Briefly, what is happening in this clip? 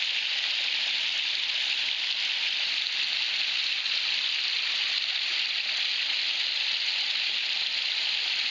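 A shallow rocky creek running steadily over stones and small cascades, an even hiss of flowing water.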